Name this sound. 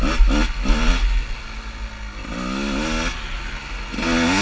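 dirt bike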